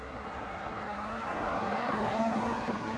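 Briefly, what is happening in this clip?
A road vehicle driving past close by.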